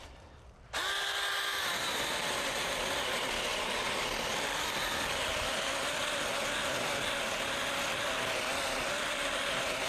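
Small 6-inch chainsaw starting abruptly about a second in with a short high whine, then running steadily as it saws into the wood of a downed tree.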